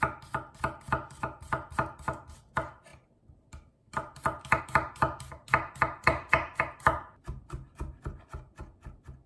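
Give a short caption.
Chef's knife chopping and mincing garlic cloves on an end-grain wooden cutting board.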